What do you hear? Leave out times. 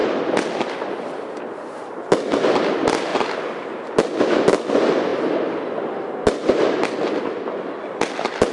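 Lesli Black Thunder Kong 16-shot salute battery firing.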